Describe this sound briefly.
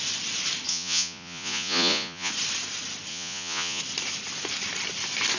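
Paper rustling and crinkling as a folded paper instruction leaflet is unfolded and handled, in irregular scattered rustles and light clicks.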